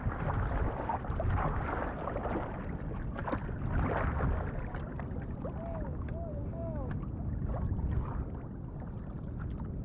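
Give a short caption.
Seawater sloshing and splashing close to the microphone in rough surf, irregular and continuous over a steady low rumble.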